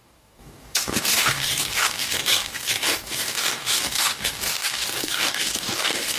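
Loud, dense crunching and crinkling of a pizza slice sandwiched in cardboard being bitten and chewed, starting suddenly about a second in after a moment of near silence.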